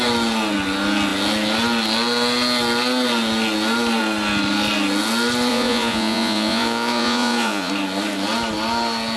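Engine and propeller of a Sbach aerobatic RC plane in flight: one steady buzzing note whose pitch keeps dipping, rising and holding level in turn as it manoeuvres.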